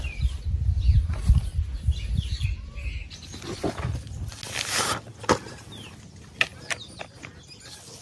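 Hands handling a root ball of potting soil and plastic pots, making irregular rustles, scrapes and soft knocks, with birds chirping faintly in the background.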